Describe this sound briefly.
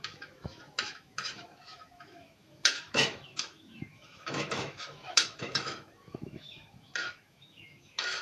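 A metal knife repeatedly striking and scraping a pan while chopping cooked chicken into fine pieces.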